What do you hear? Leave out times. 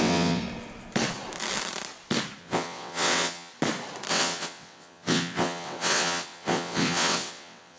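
A multi-shot fireworks barrage firing.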